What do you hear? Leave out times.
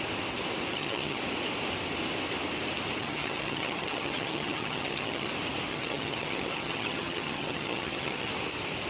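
Steady heavy rain falling on a flooded courtyard, splashing into standing water, with a few louder single drips now and then.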